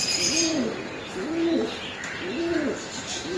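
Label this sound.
dove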